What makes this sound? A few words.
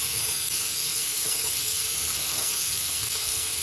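sink faucet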